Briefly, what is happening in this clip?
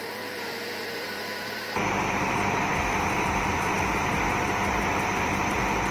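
Truck-mounted knuckle-boom crane at work on a Volvo truck: the diesel engine and hydraulics give a steady mechanical drone.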